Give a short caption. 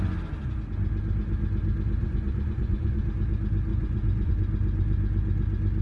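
BMW N54 3.0-litre twin-turbo inline-six idling, revved briefly a few times. The engine is misfiring on cylinder 6 (code P0306), which the owner takes to be the main problem.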